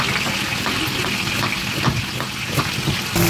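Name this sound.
knife chopping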